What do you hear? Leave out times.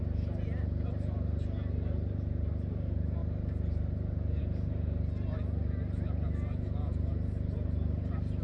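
Steady low urban rumble of vehicles and railway, with indistinct voices of people around.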